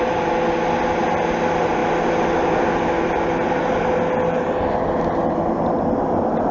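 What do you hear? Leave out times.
Snowmaking cannon running close by: a loud, steady whirr with several constant hum tones under a hissing spray.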